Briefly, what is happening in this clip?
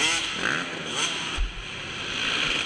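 Yamaha YZ125 two-stroke single-cylinder motocross engine at racing speed, its pitch rising and falling again and again as the throttle is opened and closed through the gears and corners, with short spells of held revs.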